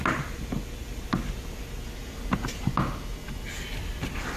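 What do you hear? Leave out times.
Scattered clicks and knocks of plastic trim panels and the trunk floor panel being handled inside a Mercedes SL 500's trunk.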